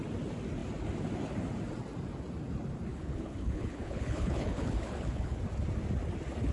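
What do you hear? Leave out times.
Sea waves washing onto the shore, with wind buffeting the microphone.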